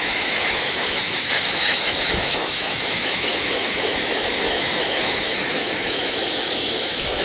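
Hose-type pet blow dryer blowing a steady hiss of air while it dries a wet cat's fur, with a few faint clicks about one and a half seconds in.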